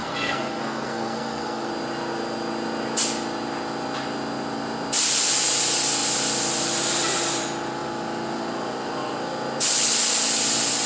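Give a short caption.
Stopped New York City subway train's equipment humming steadily, broken by several loud bursts of compressed air hissing from its air system.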